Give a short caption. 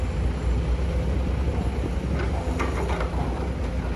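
Diesel engines of a CASE CX210B excavator and a Scania dump truck running steadily, with a steady whine over the rumble. A few short knocks and clatters come as the excavator loads soil and rock into the truck's steel bed.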